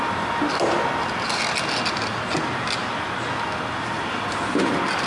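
Steady low background hiss with a few light clicks and taps, the loudest about a second in, from handling the borescope probe and its handheld display.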